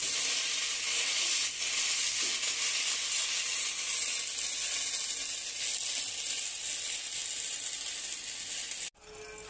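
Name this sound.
frying food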